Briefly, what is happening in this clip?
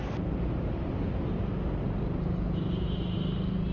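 City street traffic: cars and motorcycles running close by.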